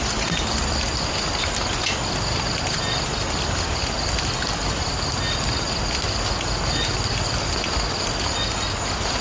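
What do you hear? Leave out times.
Steady high trilling of night insects, with a handful of scattered sharp clicks.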